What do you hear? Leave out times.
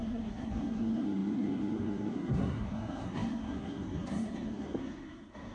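Schön 6000 hydraulic beam cutting press running: a steady hum from its pump motor. Several times a higher note joins the hum with sharp knocks as the cutting beam is worked.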